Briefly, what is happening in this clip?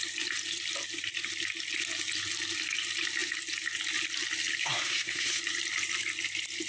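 Battered eggplant rolls shallow-frying in hot oil: a steady sizzle with scattered small pops and crackles.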